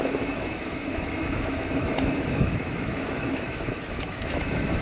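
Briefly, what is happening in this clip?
Mountain bike rolling down a dirt singletrack trail: tyre noise on the dirt with rattles and knocks from the bike over bumps.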